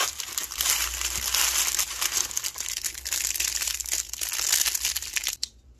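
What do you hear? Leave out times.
Close-up unboxing sounds: a cardboard box handled and opened and teal tissue paper crinkled and pulled out.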